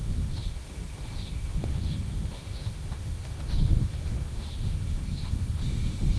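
Show-jumping horse cantering on arena sand, its muffled hoofbeats under an uneven low rumble. Short high chirps, like small birds, repeat about once or twice a second throughout.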